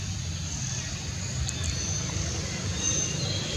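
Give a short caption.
Outdoor background: a steady low rumble with many faint, short, high-pitched chirps scattered through it.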